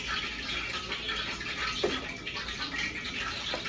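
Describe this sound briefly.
Steady hiss-like background noise, with a few soft ticks and rattles from spice shakers being shaken over raw pork chops in a foil pan.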